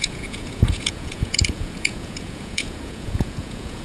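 Thin aluminum from a drink can, painted with Imron, being crumpled by hand: irregular sharp crinkles and snaps of the metal, scattered through.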